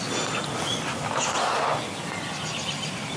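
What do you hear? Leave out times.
A songbird trilling.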